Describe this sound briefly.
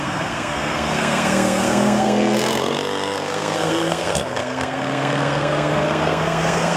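Cars accelerating hard away along a dual carriageway, engine notes climbing in pitch again and again as they rev up through the gears, with tyre and traffic noise underneath; the sound breaks off abruptly a few times.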